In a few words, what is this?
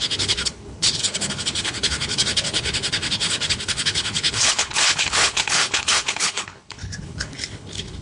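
scrubbing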